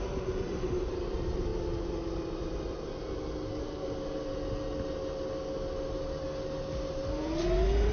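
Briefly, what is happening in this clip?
Whine of a 72 V, 3000 W electric motor and its drivetrain on a converted Razor MX650 pit bike under way.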